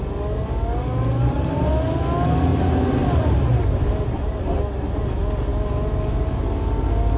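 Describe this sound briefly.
Solaris Urbino 18 IV articulated bus's DAF diesel engine and Voith DIWA 6 automatic gearbox pulling away from a near idle.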